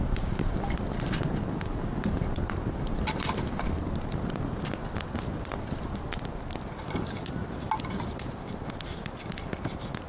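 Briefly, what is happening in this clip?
Wood fire crackling, with many sharp, irregular pops, and the knock of split firewood being laid on the fire.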